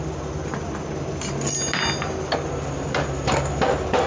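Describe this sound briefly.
Metal clinks and knocks of a socket wrench on the rear axle nut of a Honda CD70 motorcycle as the wheel is fitted.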